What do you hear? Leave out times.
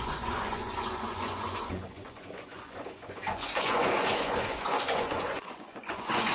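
Soapy sponge scrubbing a galvanized light-steel dish rack in short strokes.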